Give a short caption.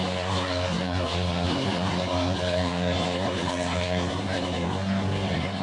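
Citroën 2CV air-cooled flat-twin engines of racing amphibious craft running steadily at speed, their pitch wavering now and then as they lap the water.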